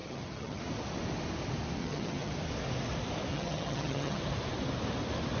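Shallow river rapids rushing steadily over rocks and a low stone weir.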